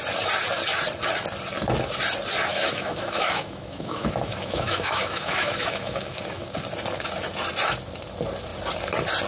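Wooden spoon stirring and scraping a thick tomato-and-onion masala around a hot frying pan as the sauce sizzles, with one sharper knock about one and a half seconds in.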